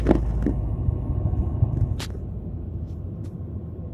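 Low rumble on board a moving boat, loudest at the start and easing off after about two seconds. Sharp knocks come from the phone being handled against the railing: a few in the first second and one about two seconds in.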